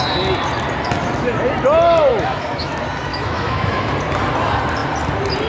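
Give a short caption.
Din of a volleyball game in a large hall: steady crowd chatter with scattered ball hits and shoe squeaks on the court floor.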